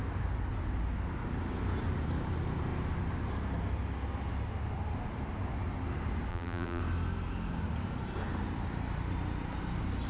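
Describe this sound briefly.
Busy street traffic: a steady rumble of engines and tyres, with short high horn toots now and then.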